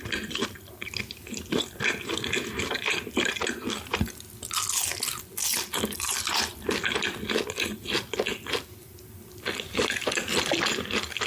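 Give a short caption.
A person chewing crunchy fried food close to the microphone: a steady run of crisp, irregular crunches.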